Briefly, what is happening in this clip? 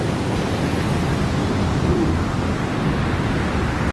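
Ocean waves breaking and whitewater rushing, a steady noise with wind on the microphone adding low rumble. The level and tone shift abruptly several times.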